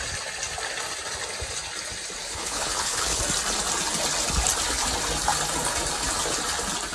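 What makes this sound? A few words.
running water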